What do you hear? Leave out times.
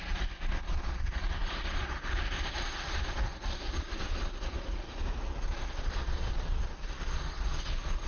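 Business jet's turbofan engines droning as it departs and climbs away.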